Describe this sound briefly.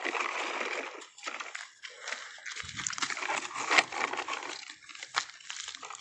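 Uneven crunching and rustling on gravel and dry dirt clods.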